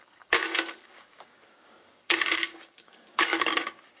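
Small steel set screws tossed a few at a time into a container, clattering and rattling three times.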